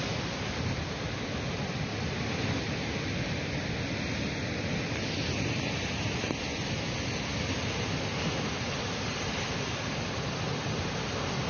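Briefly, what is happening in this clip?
Heavy Atlantic surf breaking over rock ledges and churning into foam: a steady rush of water with no let-up, with wind buffeting the microphone.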